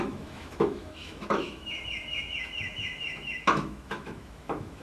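A handful of sharp knocks of tools on the sheet metal of an old Daihatsu F10 cab, as a spot-welded floor panel is worked loose. In the middle a bird gives a quick trill of about nine short falling chirps.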